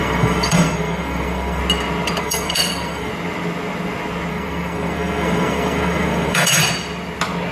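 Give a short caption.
Ward 2A capstan lathe running with a steady hum, broken by sharp metal clanks as tooling and the turret are worked.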